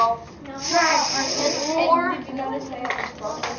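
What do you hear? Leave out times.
Children talking and calling out over one another in a classroom.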